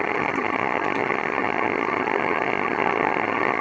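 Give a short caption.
Steady hiss and static from a Kenwood TS-950SDX HF receiver on an open 11.330 MHz upper-sideband aeronautical channel with nobody transmitting.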